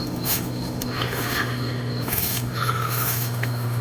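Footsteps crunching through dry rice straw, a short dry rustle about once a second, over a faint steady low hum.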